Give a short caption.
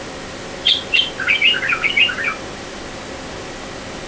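White-eared bulbul calling.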